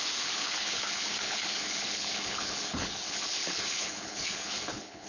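Yogurt-marinated liver pieces sizzling in hot oil in a karahi while a slotted spoon stirs them, scraping and clicking against the metal pan with a sharp knock about three seconds in. The sizzle is loudest at first, just after the wet marinade hit the hot oil, and dies down toward the end.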